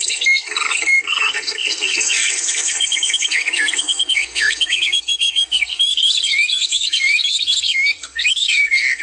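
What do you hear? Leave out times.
Several caged songbirds singing and chirping together: a dense, overlapping chorus of high, rapid twitters and trills.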